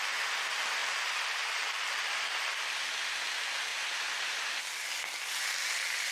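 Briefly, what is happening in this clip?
Marinated pork ribs sizzling in oil in a hot frying pan.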